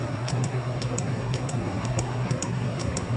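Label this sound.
ticking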